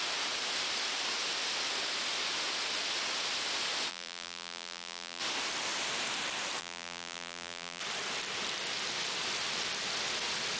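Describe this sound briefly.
Torrential rain pouring steadily onto paving and standing floodwater.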